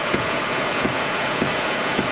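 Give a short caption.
LAV III armoured vehicle's diesel engine running steadily, heard from inside the vehicle, with short sharp knocks now and then over it.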